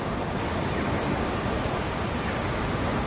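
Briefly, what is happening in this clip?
Outdoor city ambience.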